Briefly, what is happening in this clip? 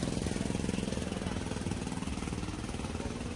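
An engine running steadily with a rapid, even pulse, over a steady hiss.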